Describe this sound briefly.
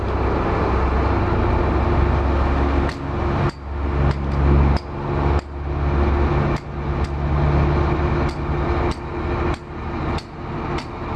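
Heavy-equipment engine running steadily, a held mechanical drone.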